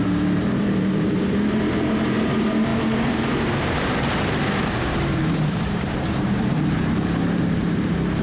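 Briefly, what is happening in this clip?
Dirt-track sportsman modified race car's engine at racing speed, heard from inside the cockpit.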